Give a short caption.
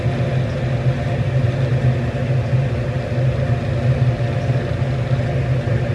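A steady low mechanical hum, like a motor or fan running, unchanging throughout.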